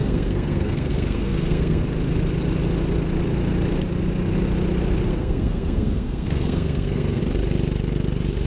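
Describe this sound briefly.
A 200cc rental go-kart engine running hard on a lap, heard from the driver's seat. Its pitch climbs as the kart accelerates and drops off when the throttle is lifted, several times over.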